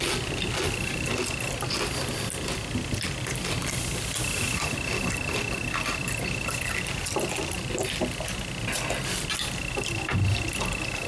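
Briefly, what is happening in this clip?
Close-up eating sounds of Doritos nachos: chips crackling as they are picked from the pile and crunched, with wet chewing, scattered crisp clicks and a few soft low thumps.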